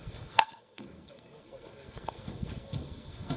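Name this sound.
baseball bat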